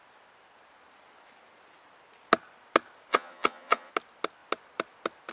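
A wooden baton striking the spine of a Bark River Sahara knife set into the top of a sapling, driving the blade down to split it: quick sharp knocks about four a second, starting about two seconds in, the first few the loudest.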